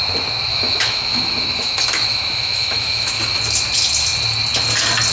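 Scattered light clicks and clinks of hands and tools on the metal parts of a Small Block Chevy 350's top end as a cylinder head is worked on, coming more often and louder near the end. Under them a steady faint high-pitched whine and a low hum.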